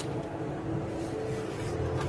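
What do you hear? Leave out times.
Paper rustling and crinkling as a brown paper liner is lifted out of a cardboard chocolate box, in two spells, over a steady low hum.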